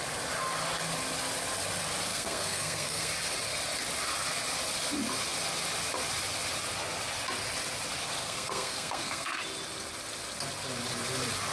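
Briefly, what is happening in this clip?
Whole sarputi (olive barb) fish frying in oil and spiced gravy in a pan, with a steady sizzle. A metal spatula scrapes and taps against the pan now and then as the fish are moved.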